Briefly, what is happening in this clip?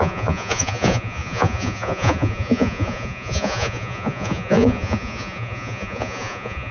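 Knocks, clicks and rubbing as an aluminium air-intake tube is worked back onto the throttle body among the hoses. The knocks are scattered and irregular.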